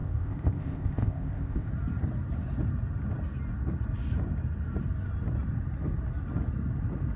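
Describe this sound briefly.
Car driving slowly, heard from inside the cabin: a steady low rumble of engine and tyres, with the windscreen wipers sweeping and scattered faint ticks over it.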